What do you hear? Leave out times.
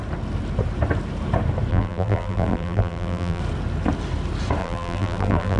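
Distant fireworks going off across open water: scattered pops and booms.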